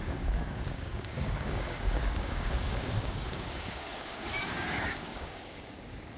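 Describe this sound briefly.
Small waves breaking and washing up a sandy beach.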